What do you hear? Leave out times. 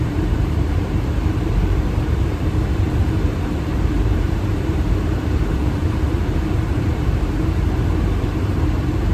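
Steady airliner cockpit noise on approach: a continuous rumble of airflow and engines with a low steady hum.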